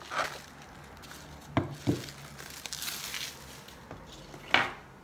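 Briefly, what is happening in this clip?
Paper and packaging rustling, with small items knocking lightly as they are picked up and set down on a table.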